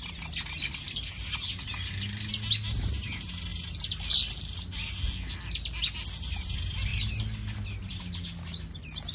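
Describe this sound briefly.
Mixed aviary finches, European goldfinches and shaft-tail finches among them, chirping and twittering continuously.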